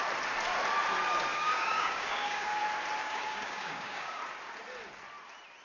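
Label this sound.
audience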